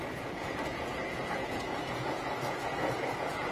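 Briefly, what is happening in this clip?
Tinplate electric model trains running on three-rail metal track.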